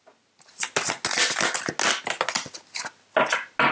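Oracle cards being handled and drawn from the deck: a quick run of papery clicks and rustles, then a few sharper card snaps near the end as a card comes free.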